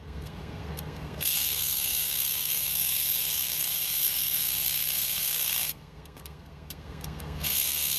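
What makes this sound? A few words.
ratchet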